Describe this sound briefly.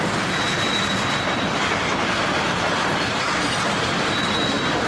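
Open hopper cars of a long freight train rolling past: a steady rolling rumble with wheels clicking over the rails and a few brief high wheel squeals.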